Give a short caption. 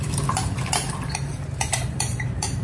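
Metal spoon clinking and scraping against a glass bowl as thick cooked tur dal is scooped out into the pan.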